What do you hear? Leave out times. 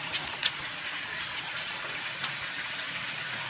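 Steady background hiss with a low hum under it, and a few faint light ticks.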